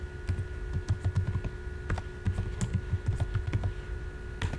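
Typing on a computer keyboard: a quick run of key clicks for about three seconds, then a single louder keystroke near the end, over a faint steady hum.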